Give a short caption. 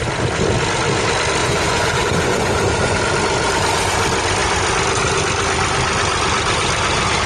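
1961 Massey Ferguson 35's 2.5-litre three-cylinder diesel engine idling steadily, with a few brief knocks.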